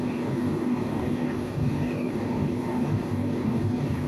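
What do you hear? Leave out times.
A steady low mechanical rumble with a constant hum running through it.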